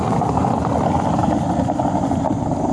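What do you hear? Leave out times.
Wind buffeting the microphone.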